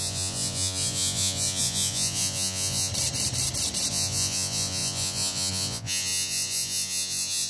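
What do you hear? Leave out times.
Hand-held fiber laser welder welding steel tube.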